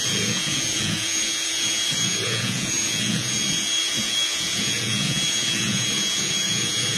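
Electric hand mixer running steadily, its beaters churning through cupcake batter, with a thin high motor whine over the churning.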